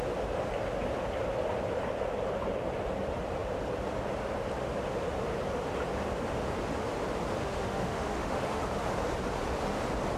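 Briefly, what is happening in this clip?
A dense, steady rumbling noise texture in the soundtrack of a dance piece. It starts abruptly out of silence just before and holds level.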